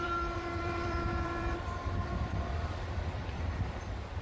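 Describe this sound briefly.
Two coupled DH2/SN83 diesel multiple units approaching.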